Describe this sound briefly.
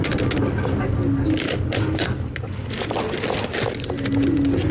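Plastic bags of hamster food crinkling and rustling as a hand rummages through them and scoops dry seed-and-pellet mix, heard as an irregular run of short crackles and clicks.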